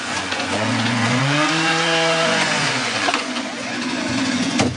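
Two-stroke chainsaw cutting through a cedar trunk, its engine revving up and down twice. About four and a half seconds in there is a single sharp heavy thud as the cut trunk section hits the ground, and the saw then runs on at a lower pitch.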